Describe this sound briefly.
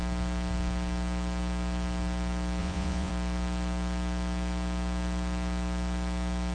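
Steady electrical mains hum, a stack of even tones at a constant level.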